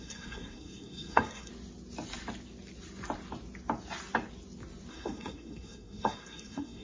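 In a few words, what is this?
spoon and bowl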